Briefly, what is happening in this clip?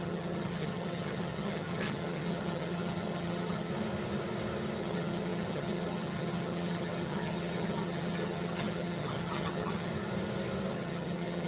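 Steady low mechanical hum of a running motor, with a few faint steady tones over it.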